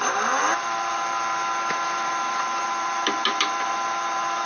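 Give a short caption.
Wood lathe switched on and spinning up to a steady motor hum.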